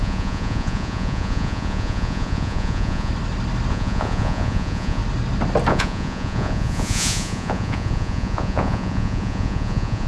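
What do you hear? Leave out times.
Truck engine idling steadily under a series of sharp wooden knocks and clunks as lumber roof trusses are pulled apart and set down.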